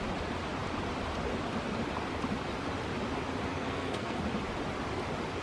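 Steady rushing of flowing water from a stream, an even hiss with no breaks.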